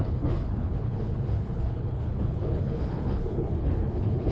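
Circumvesuviana ETR 211 electric train running along the track, heard from inside the carriage: a steady low rumble of wheels on rails with a few light clicks.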